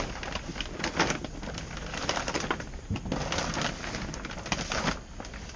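Heavy plastic shrink-wrap film rustling and crinkling in irregular bursts as it is pulled and dragged by hand over a boat's frame.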